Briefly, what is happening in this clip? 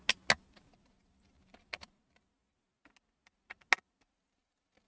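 Scattered clicks and light taps of a laptop hard drive and its tray being worked loose and lifted out of the drive bay.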